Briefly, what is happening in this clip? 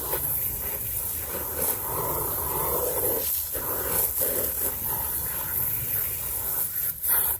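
Garden hose spray nozzle hissing steadily as the jet of water spatters onto a fabric yurt window panel.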